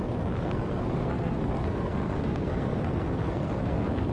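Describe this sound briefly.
Steady wind noise and road rumble from a motorcycle cruising at highway speed, buffeting a camera mounted behind the fairing.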